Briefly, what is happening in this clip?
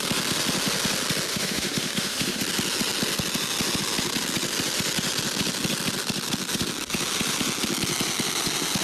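Consumer fireworks crackling: a few scattered pops.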